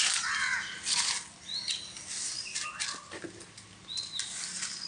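Birds chirping, several short calls that rise and fall in pitch, with a few sharp light clicks and a faint low steady hum underneath.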